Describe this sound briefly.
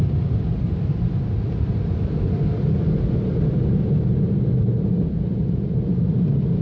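Automatic tunnel car wash machinery heard from inside the car.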